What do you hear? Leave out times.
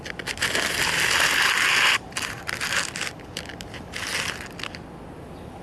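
Close, loud crinkling and crackling rustle.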